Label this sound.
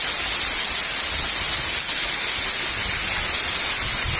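rain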